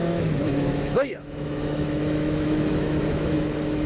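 1988 Honda CBR600F1 Hurricane's inline-four engine running at a steady speed while riding. A short rise and fall in pitch and a brief dip in level come just over a second in.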